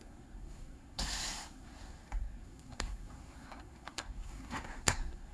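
Small handling sounds of a spiral-bound notebook: a soft rustle as it is closed, then scattered clicks and taps as its elastic strap is pulled over the cover and a pen is handled on it.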